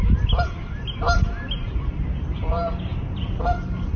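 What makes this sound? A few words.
goose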